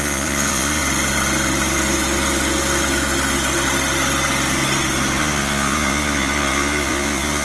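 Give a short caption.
John Deere sub-compact tractor's diesel engine running steadily at low speed as the tractor drives along.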